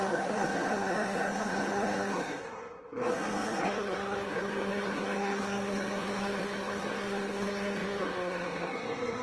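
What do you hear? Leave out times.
Electric hand blender with a chopper bowl running, puréeing tomatoes with water into a sauce for stuffed vegetables.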